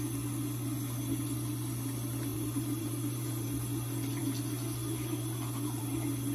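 Electric toothbrush buzzing steadily while brushing teeth, its tone wavering slightly as it moves against the teeth. A steady low hum runs underneath.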